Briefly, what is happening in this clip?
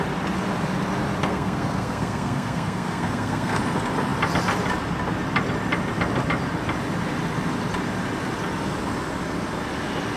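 Takeuchi TB2150R compact excavator's diesel engine running steadily as it digs and dumps soil.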